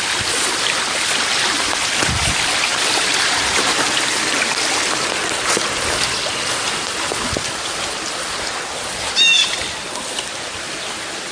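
Steady rushing of a flooded creek, an even hiss of moving water, with scattered short clicks over it. A brief high chirp sounds about nine and a half seconds in.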